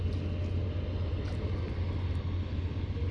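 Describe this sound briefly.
A steady low outdoor rumble.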